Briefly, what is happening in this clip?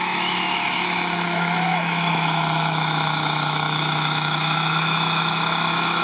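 Off-road prototype's engine running at steady, unchanging revs with a droning note as the buggy wades slowly through deep water, pulling poorly.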